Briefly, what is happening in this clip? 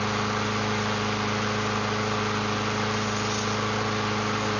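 Troy-Bilt 21-inch push mower's small engine being pull-started: a few knocks and clicks.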